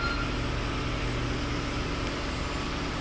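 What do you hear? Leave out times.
Steady machine hum and hiss of a ventilation fan or similar running machinery, starting abruptly after a brief silence.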